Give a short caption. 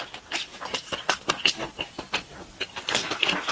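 Close-miked chewing of a soft pan-fried bun with a vegetable filling.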